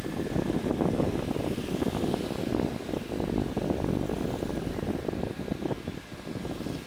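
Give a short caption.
Heavy motorbike traffic heard from within the flow of the street: a steady mix of small engines and road noise that swells and fades as bikes pass.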